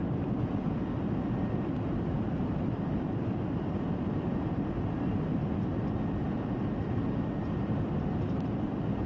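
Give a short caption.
Steady cabin noise of a Boeing 737-800 with its CFM56 jet engines running at low power while the plane taxis, heard from a seat beside the wing.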